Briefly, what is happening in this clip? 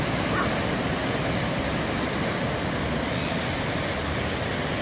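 Waves breaking on a rocky shore: a steady rush of surf.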